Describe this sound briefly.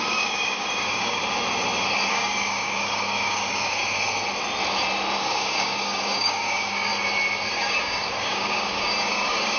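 Table saw running steadily while cutting a groove along a length of pine rail.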